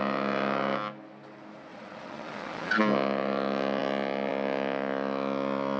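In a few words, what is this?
ship horn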